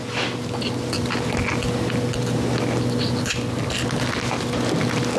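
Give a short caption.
Crackling and scraping of moss and evergreen sprigs as a pillar candle is pressed down onto its spiked candle plate in a moss-covered advent wreath, a tight fit, with a steady low hum underneath.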